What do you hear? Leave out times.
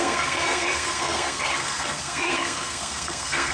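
American Standard Afwall toilet flushing from a manual flushometer valve: a loud rush of water swirling through the bowl that slowly dies away.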